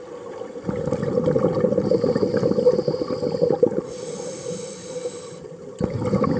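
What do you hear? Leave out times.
Scuba diver breathing through a regulator underwater.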